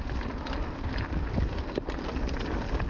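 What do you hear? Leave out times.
Mountain bike ridden fast down a dirt trail, heard from a camera on the rider: wind rushing over the microphone, tyres rolling over dirt and leaves, and knocks and rattles from the bike over bumps.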